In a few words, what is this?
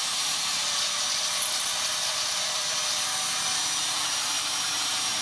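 angle grinder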